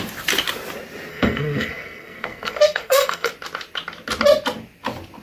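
Blue one-handed trigger bar clamp being set and squeezed onto a wooden chair leg: a run of sharp ratcheting clicks and knocks, the loudest about four seconds in.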